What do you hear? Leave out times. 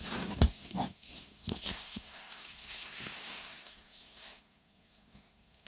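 Close rustling of dry grass, pine needles and moss as hands work through the forest floor. A few sharp snips of scissors cut yellowfoot (funnel chanterelle) stems.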